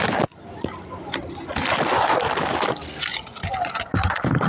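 Rustling and scraping of dry coconut leaves and midribs being worked with a bolo knife, with a run of sharp clicks and knocks throughout and a dense scraping stretch about two seconds in.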